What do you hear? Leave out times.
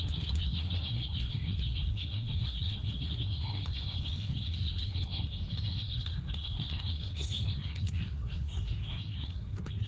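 Outdoor forest ambience: a steady high-pitched insect drone over a low rumble, with scattered small clicks and rustles.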